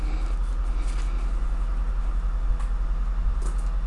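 Steady low electrical hum, with a few faint rustles and taps as a LaserDisc jacket is handled and set aside.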